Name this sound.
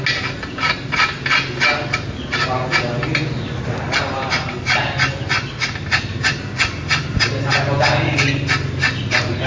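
metal parts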